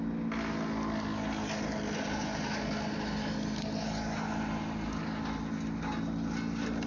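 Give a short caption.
A small engine running steadily.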